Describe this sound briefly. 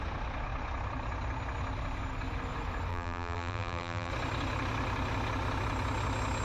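Mack GU713 dump truck's diesel engine idling steadily, with an even low pulsing.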